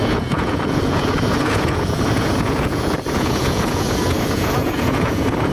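Steady road and wind noise of a car moving at speed, heard from inside, with wind rumbling on the phone's microphone.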